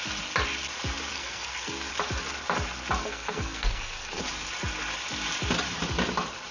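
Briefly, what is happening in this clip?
Salted codfish and sautéed onion, tomato and scallion sizzling in a hot pot, with a utensil knocking and scraping against the pot at irregular intervals as it is stirred.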